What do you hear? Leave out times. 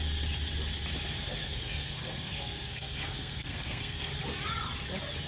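Chickens clucking now and then, over a steady high hum, with a couple of sharp clicks.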